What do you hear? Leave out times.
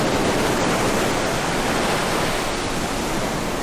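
Sea surf breaking on a beach: a steady wash of waves.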